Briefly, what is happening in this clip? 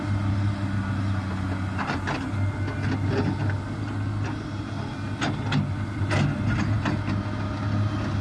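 Komatsu PC300 hydraulic excavator's six-cylinder diesel engine running steadily, with irregular metallic clanks and knocks from the machine's tracks and bucket on rock.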